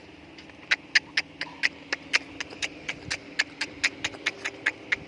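A fast run of about twenty sharp clicks, about four a second, starting about half a second in and stopping shortly before the end, some much louder than others.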